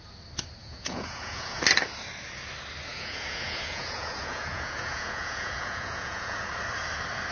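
A couple of sharp clicks, a short louder burst about one and a half seconds in, then a gas blow torch's flame hissing steadily as it heats a copper Anderson plug lug for soldering.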